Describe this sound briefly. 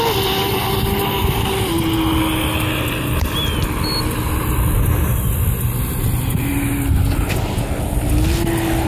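Rivercat RC catamaran boat's brushless electric motor whining at speed on a 6S battery, its pitch rising and falling several times as it speeds up, passes and turns, with the hull's rush over the water beneath it.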